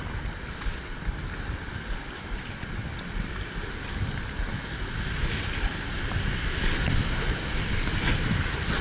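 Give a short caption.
Rushing whitewater of a river rapid, with wind buffeting the microphone.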